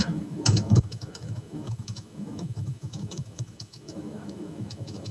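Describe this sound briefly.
Typing on a computer keyboard.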